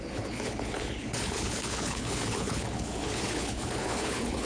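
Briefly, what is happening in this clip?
Rustling and handling of a new monitor's packaging.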